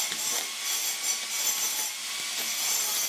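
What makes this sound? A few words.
welding arc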